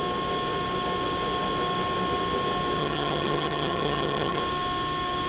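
Betenbender hydraulic shear running, a steady hum with a whining tone, while its back gauge is driven out away from the blade.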